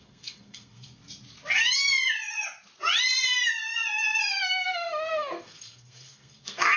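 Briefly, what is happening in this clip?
A female cat yowling while a male mounts and mates her.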